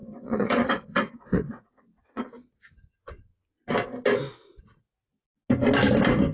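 A glass microwave turntable plate and its support ring being handled and set into the microwave: scattered clicks and knocks of glass and plastic, then a denser clatter near the end.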